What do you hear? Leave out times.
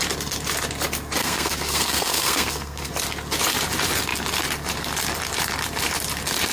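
Black plastic courier pouch crinkling and rustling as it is handled and cut open, with bits of tearing.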